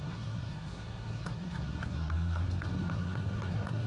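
Truck engine idling, a steady low hum that swells about two seconds in, with a light rapid ticking of about four ticks a second starting about one and a half seconds in.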